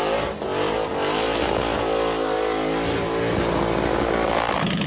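Engine-swapped Fiat 126 revving hard through a burnout, its pitch swinging up and down as the throttle is worked. Near the end the sound cuts abruptly to a steadier, lower engine note.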